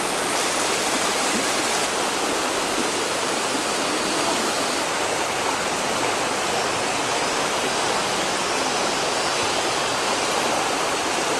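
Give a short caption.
Shallow rocky stream rushing over stones and small rapids, a steady rush of running water.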